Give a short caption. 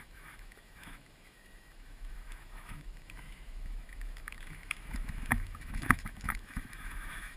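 Wind buffeting a GoPro action camera's microphone over the hiss and scrape of snow under a rider sliding downhill.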